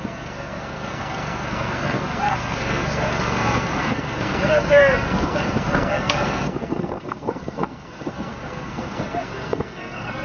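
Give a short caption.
A fire truck's engine running steadily.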